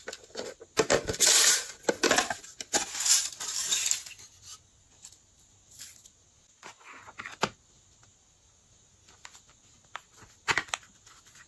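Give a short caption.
Hands handling small plastic slime containers and add-in bottles: scattered clicks and taps.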